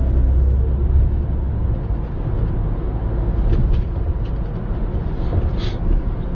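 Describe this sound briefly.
Steady engine and road-tyre rumble of a car driving, heard from inside the cabin.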